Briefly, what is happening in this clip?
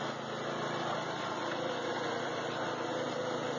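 Vintage Jaeger cement mixer's small engine running steadily, driving the mixer.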